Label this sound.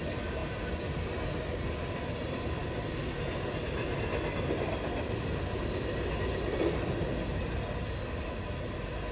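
freight train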